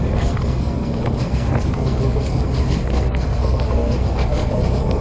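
Footsteps through dry grass and fallen leaves, with many small scratching and crackling sounds over a steady low rumble.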